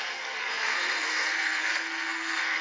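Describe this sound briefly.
Sound board of a Proffie neopixel lightsaber replica playing its hum: a buzzing, hissing drone with steady tones.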